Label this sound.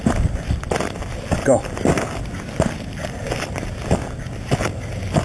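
footsteps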